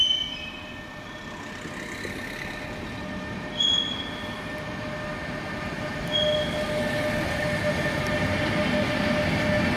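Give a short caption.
A freight train with an electric locomotive at its head approaches and passes close by, hauling container wagons.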